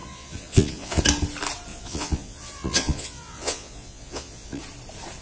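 Eating by hand: a string of short clicks and smacks as rice is mixed with the fingers on a metal plate and chewed, busiest in the first half.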